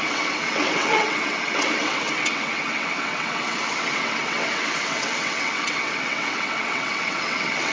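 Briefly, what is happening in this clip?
Electric split-frame pipe cutting and beveling machine running on a steel pipe, its rotating ring carrying the cutter around and cutting, with a steady high whine and scattered clicks of metal chips.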